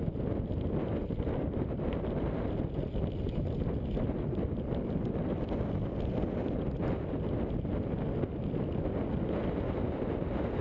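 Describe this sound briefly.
Wind buffeting the microphone over the rumble of mountain bike tyres rolling down a rough dirt singletrack, with frequent knocks and rattles from the bike over bumps.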